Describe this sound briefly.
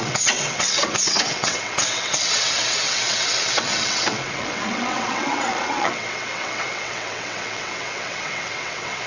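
Factory machinery running: a steady hum with a thin high whine.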